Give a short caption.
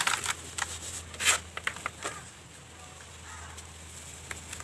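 Dry cement balls crushed and crumbled by hand, the powder and grit pouring through the fingers: irregular crisp crunches and crackles over a soft gritty trickle.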